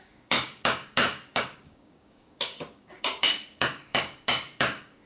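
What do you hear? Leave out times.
A toddler knocks and rakes a wooden spatula on a tile floor under the edge of a stove. The sharp wooden knocks come in irregular runs.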